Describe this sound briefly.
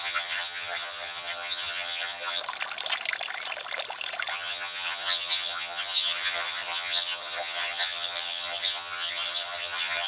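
Garden fountain birdbath trickling steadily, a thin stream of water splashing from the upper basin into the lower bowl.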